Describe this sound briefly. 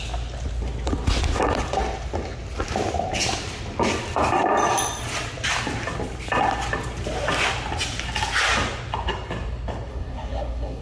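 A dog gnawing a long chew bone on a concrete floor.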